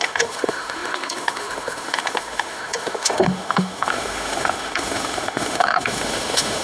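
Steel wool and a cloth rubbing over a steel axe head on a wooden bench, working in cold gun blue: irregular scratchy strokes and small clicks, with a louder scrape about six seconds in.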